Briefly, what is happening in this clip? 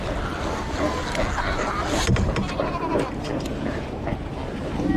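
Cape fur seal colony calling with sheep-like bleats over wind buffeting the microphone.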